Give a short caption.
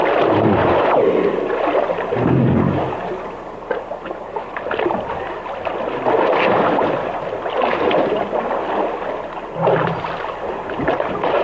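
Hippopotamus sounds in water.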